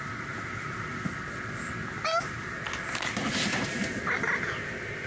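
Domestic cat giving one short meow about two seconds in, followed by a few light clicks and rustles as it moves about close by.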